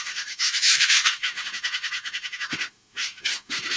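Paintbrush rubbing wet watercolor paint onto watercolor paper: faint, rapid scratchy strokes, a little louder about a second in, with a brief pause near three seconds.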